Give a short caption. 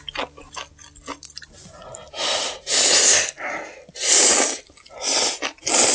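Ramyun noodles being slurped.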